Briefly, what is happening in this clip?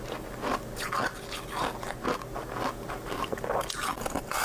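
Freezer frost being bitten and chewed.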